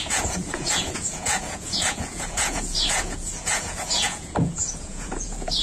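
An animal's sound repeating evenly about twice a second, high-pitched, with a couple of soft knocks near the end.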